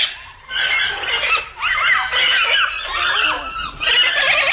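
Lorikeets chattering and screeching in four or five quick bursts of short rising and falling notes, with brief pauses between.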